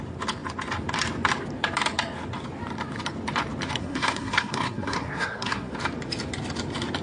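Steel open-end spanner clinking and scraping on the flange bolts of an electric water heater's heating element as the bolts are loosened to remove the failed element. The sound is a run of quick, irregular metallic clicks.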